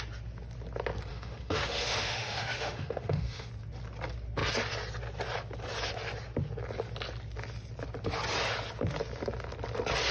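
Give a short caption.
Dry, powder-caked sponge pieces squeezed and rubbed by hand in a tub of blue cleaning powder, giving crunchy scraping and crackling.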